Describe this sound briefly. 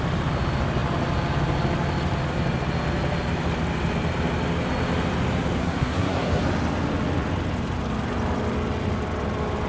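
Small ultralight rotorcraft engines running steadily, a mechanical drone with several held tones.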